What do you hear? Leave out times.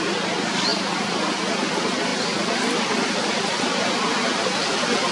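Steady, even outdoor background hiss, with a few faint short high chirps.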